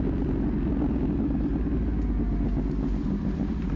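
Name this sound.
ATV engine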